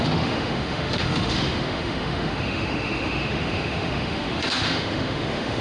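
Sliding doors of a Taipei Metro C381 train and the platform screen doors shutting, with thuds about half a second in and about four and a half seconds in. A steady high warning tone sounds between them. Near the end, a pitched whine starts and falls in pitch as the train's electric drive begins to pull away.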